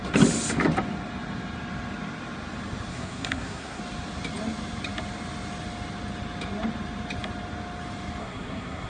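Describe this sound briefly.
Automatic button-feeding sewing machine powered up and running with a steady hum.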